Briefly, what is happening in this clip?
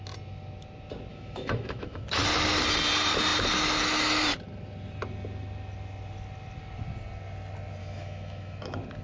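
Craftsman cordless drill running at a steady speed, backing out the screws that hold a refrigerator's condenser coil.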